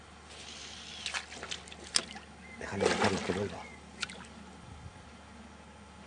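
Water splashing and trickling at the surface, loudest in a short burst about two and a half seconds in, with a few sharp clicks before and after.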